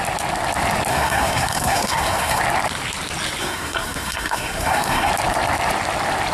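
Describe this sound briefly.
Hands at work with clay dishes and utensils by a campfire, making scattered small clicks and knocks over the steady rush of a stream and the fire.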